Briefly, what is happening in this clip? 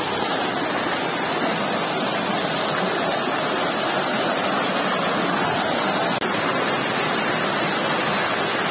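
Waterfall's rushing water: a steady, even noise.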